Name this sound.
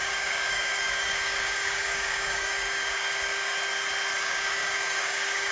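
drill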